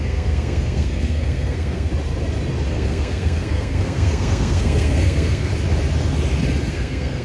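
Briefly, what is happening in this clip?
Freight cars rolling past close by: a steady heavy rumble of steel wheels on rail with clickety-clack.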